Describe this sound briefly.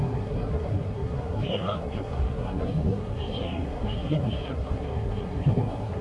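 Steady low rumble of a 285-series electric sleeper train running on the rails, heard from inside a compartment. Over it comes a conductor's announcement from the compartment speaker, faint and hard to make out.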